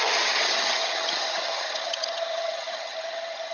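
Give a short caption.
Class 220 Cross Country Voyager diesel multiple unit passing through the station.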